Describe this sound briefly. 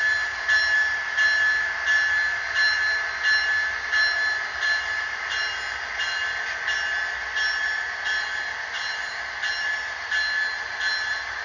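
Model freight train rolling past on layout track.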